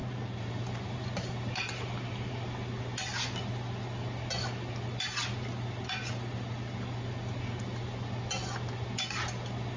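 Metal spoon stirring prawns in sauce in a stainless steel pan, clinking against the pan's side about eight times at uneven intervals, over a steady low hum.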